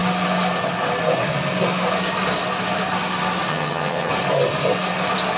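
Sump pump running in the pit: a steady electric motor hum with water churning as it tries to lift water up the discharge pipe.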